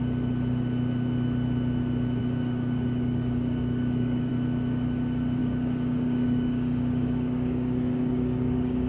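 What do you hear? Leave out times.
Rotorway kit helicopter's engine and rotor running steadily, heard from inside the cockpit: an even drone with a strong low hum that holds its pitch.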